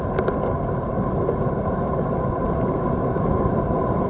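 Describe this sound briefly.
Wind and road noise on a bike-mounted camera as a road bicycle is ridden on asphalt, slowly getting louder as the speed builds.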